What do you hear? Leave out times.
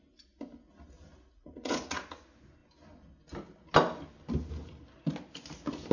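Hands handling a cardboard box: fingernails picking at and peeling the sticker that seals it, with short scrapes and knocks as the box is turned on the table.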